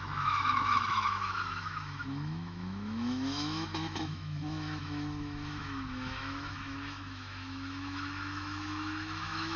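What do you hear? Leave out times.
Car engine held at high revs while drifting, with tyres skidding on the dusty tarmac.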